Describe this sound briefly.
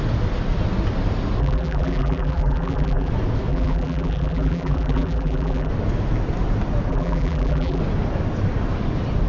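Busy city street ambience: a steady low rumble of traffic with the indistinct chatter of passers-by.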